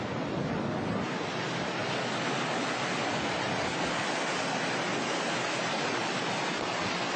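Steady rushing of tsunami floodwater and surf, an even hiss that grows a little louder about one and a half seconds in, with one brief click near the end.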